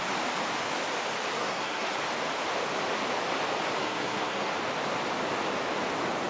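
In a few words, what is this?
waterfall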